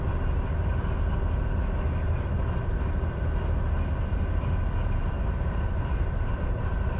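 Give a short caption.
Semi truck driving at a steady pace on the interstate: a constant low drone of diesel engine and tyre and road noise, with a faint steady whine above it and no change throughout.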